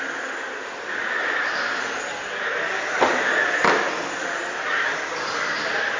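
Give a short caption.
1/10-scale electric USGT touring cars racing, the whine of their brushless motors and drivetrains swelling and fading as they pass.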